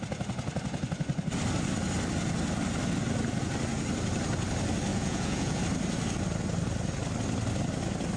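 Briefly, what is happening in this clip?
CH-47JA Chinook tandem-rotor helicopter running on the ground with both rotors turning.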